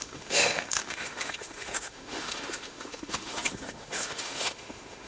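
A man chewing a large mouthful of hamburger: faint, irregular chewing clicks and smacks, with soft rustles of the paper burger wrapper.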